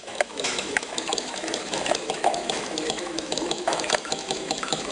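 A fork clicking and scraping against ceramic bowls and plates in quick, irregular clinks, as when beating egg and handling the crumb bowls.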